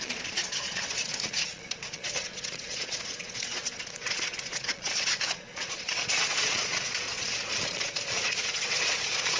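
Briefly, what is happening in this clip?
Aluminium foil crinkling and crackling as hands roll and wrap it tightly around a rolled sponge cake.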